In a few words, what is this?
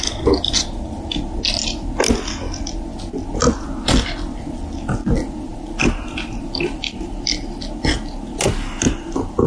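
clicks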